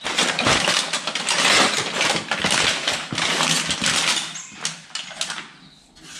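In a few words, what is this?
aluminium foil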